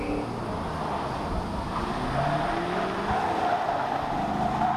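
Holden Caprice sedan driven hard on an autocross course: the engine runs under load while the tyres squeal through a turn. The squeal starts about two seconds in, grows louder and stops near the end.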